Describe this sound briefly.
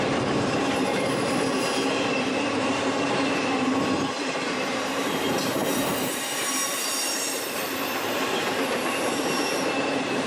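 Double-stack intermodal container well cars rolling past close by, their steel wheels running on the rails with a loud, continuous rolling noise. Thin high-pitched wheel squeal comes and goes over it.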